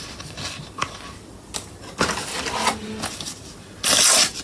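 A Panini sticker packet torn open with a short, loud rip about four seconds in, after a few soft rustles and clicks of stickers being handled.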